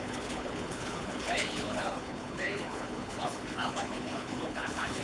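Voices shouting and calling out across a football pitch during play, in short bursts, over a steady background hum and outdoor noise.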